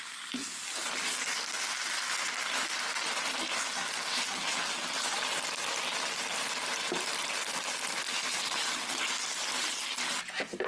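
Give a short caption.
Kimchi stir-frying in a frying pan: a steady sizzle while it is stirred with a spoon.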